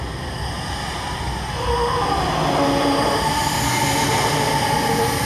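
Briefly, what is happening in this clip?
A film sound-design drone.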